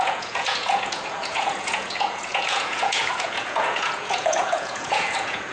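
Blended green grape juice running in a thin stream from a straining bag into a bowl of juice, splashing steadily with many small plops and drips.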